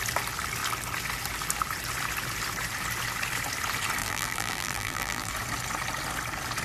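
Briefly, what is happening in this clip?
Water poured into a plastic bin, splashing and spreading across the bin's floor around a planter.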